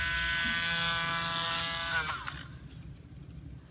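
Battery-powered Dremel rotary tool with a drill bit running with a steady whine. About two seconds in, its pitch falls as the motor winds down and stops.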